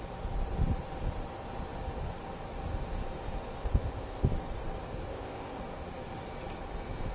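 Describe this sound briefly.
Hands fitting a chrome single-lever shower handle onto its valve stem: a low handling rumble.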